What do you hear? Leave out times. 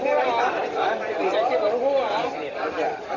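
Several men talking over one another: continuous overlapping chatter.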